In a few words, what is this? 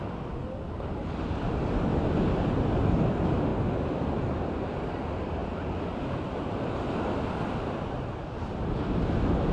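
ocean waves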